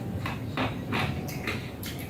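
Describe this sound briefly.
Crispy pork cracklings (torresmo) being chewed.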